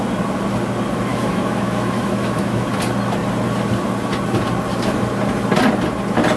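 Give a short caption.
Steady low mechanical hum with two constant tones.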